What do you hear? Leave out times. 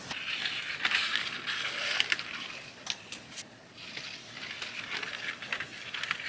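N scale model freight cars rolling over 3D-printed plastic track and switches.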